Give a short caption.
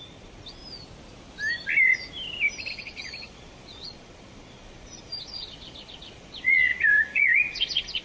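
Songbird singing.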